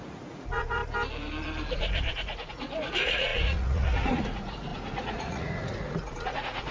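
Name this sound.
bleating animals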